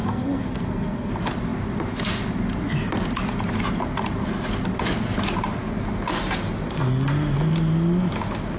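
Fingers tapping, clicking and rubbing on the plastic underside and brush cover of a Xiaomi Mi Robot Vacuum-Mop P, a string of irregular small clicks and knocks. A short low hum of a voice rises briefly about seven and a half seconds in.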